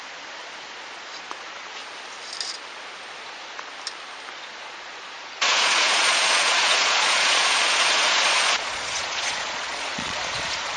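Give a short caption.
Shallow river water running and gurgling over cobbles, heard in several spliced clips.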